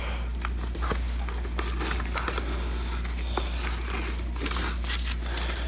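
Tape being peeled off the rim of a plastic helmet shell and crumpled by hand: soft crinkling and tearing with scattered small crackles and ticks.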